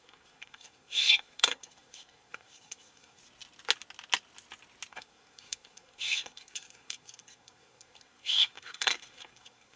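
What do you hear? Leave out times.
Corded electric drill driving 1-inch screws into a plywood floor panel.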